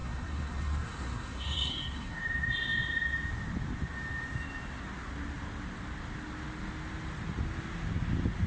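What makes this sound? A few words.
bus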